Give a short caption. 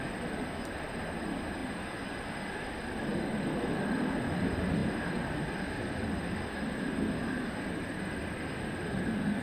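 L-159 jets' Honeywell F124 turbofan engines running steadily at low power on the ground, a rumble under a thin, constant high whine.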